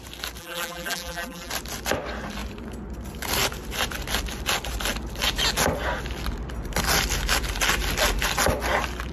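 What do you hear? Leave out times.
A broad cleaver-style knife shredding a wedge of cabbage on a cutting board. Irregular runs of quick, crisp cuts crunch through the leaves and knock on the board.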